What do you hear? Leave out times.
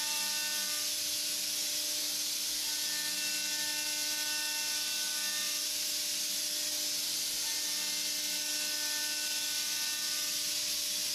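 Doosan DVF 6500 five-axis machining centre's spindle turning a half-inch three-flute ball-nose end mill at 18,000 RPM with a steady hum, while the cutter ball-tracks a curved surface in semi-finishing passes.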